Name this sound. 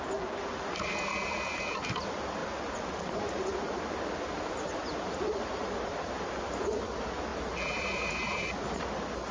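ambience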